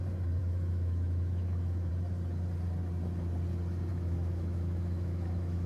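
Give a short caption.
Komatsu hydraulic excavator's diesel engine running hard as the machine tracks through deep mud: a loud, steady low drone.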